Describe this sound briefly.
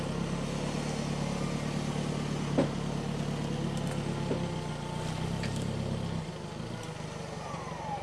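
Isuzu D-Max four-wheel drive's diesel engine running under load.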